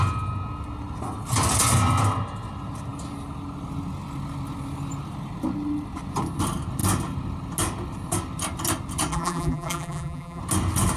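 Metal knocks and a clatter from a steel utility-bed compartment shelf, then the compartment door swung shut with sharp latch clicks. Under them a 2009 Ford F-350's 6.4-litre Power Stroke V8 turbo diesel idles steadily.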